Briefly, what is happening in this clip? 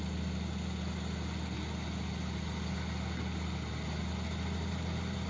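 Heavy diesel engines of a mud-bogged Mitsubishi dump truck and a crawler bulldozer at its rear, running steadily and growing louder.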